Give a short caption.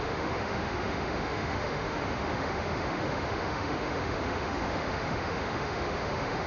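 River water rushing steadily, an even unbroken hiss that neither rises nor falls.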